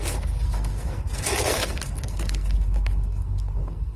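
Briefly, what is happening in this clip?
Handling noise from coils of PVC-insulated wire and their plastic wrapping being touched.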